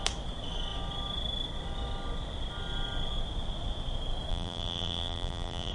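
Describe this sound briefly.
Night chorus of crickets, a steady high-pitched trilling that wavers slightly.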